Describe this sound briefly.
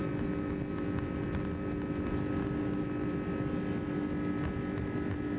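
Airbus A330's turbofan engines spooling up to takeoff thrust, heard from inside the cabin during the takeoff roll.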